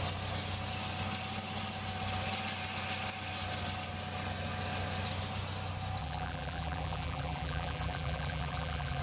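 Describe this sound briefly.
2001 Pontiac Grand Am's 2.4 L Twin Cam four-cylinder idling, with a little belt squeal from the accessory drive belt. A loud, steady, high-pitched trill with a rapid flutter sits over it.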